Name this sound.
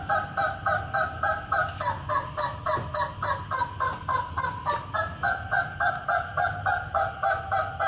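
dog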